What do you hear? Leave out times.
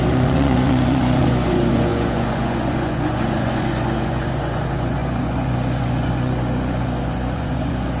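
Remote-controlled lawn mower's engine running steadily as it mows grass.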